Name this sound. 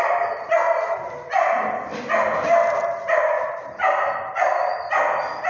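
dog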